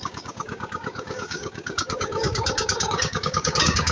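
Diesel engine of a borewell drilling rig running with a fast, steady chug, growing louder about two seconds in.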